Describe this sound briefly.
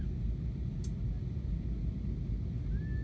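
Steady low rumble of engine and airflow noise inside the cabin of an Airbus A320 on approach.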